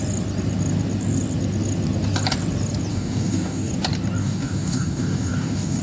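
Outdoor rural ambience: a steady low rumble, with a couple of sharp clicks and a few faint short bird calls about four to five seconds in.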